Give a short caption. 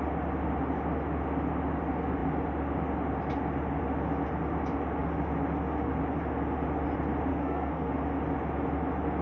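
Steady airliner cabin noise at cruise altitude: the jet engines and rushing air blend into an even drone with a strong low hum.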